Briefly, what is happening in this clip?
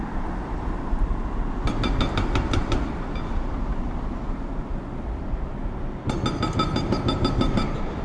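Hyundai 225 crawler excavator's diesel engine running steadily under work.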